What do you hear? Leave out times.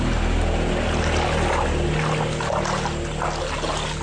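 Pond water splashing and sloshing in irregular bursts.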